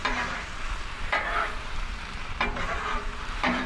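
Spatula scraping across the steel top of a Blackstone griddle four times, about once a second, stirring ground beef that sizzles steadily underneath. The sizzle comes from taco seasoning and water just added to the browned meat.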